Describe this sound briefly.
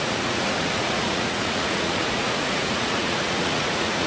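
Waterfall and river cascade: the steady, loud rush of falling and tumbling water.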